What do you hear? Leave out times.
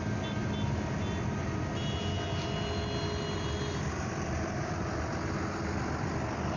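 A convoy of farm tractors passing with diesel engines running, horns honking over them.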